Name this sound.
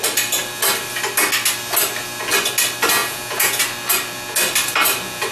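hydraulic press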